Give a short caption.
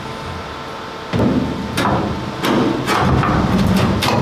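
MIG welder running a continuous bead along a steel roll-cage foot plate.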